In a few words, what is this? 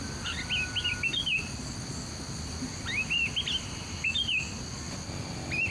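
bulbul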